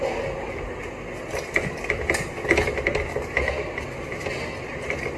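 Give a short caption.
Hands handling and stuffing a raw whole chicken in a glass bowl of marinade, with irregular small clinks and knocks against the glass.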